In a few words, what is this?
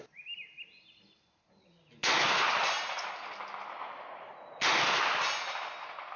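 gunshot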